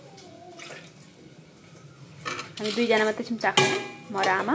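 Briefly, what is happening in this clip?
A metal ladle stirring a thick mixture in a metal pan.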